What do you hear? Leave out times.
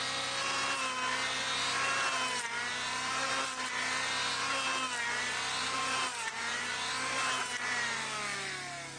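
Electric hand planer shaving a wooden beam, its motor whine dipping and recovering as it bites the wood.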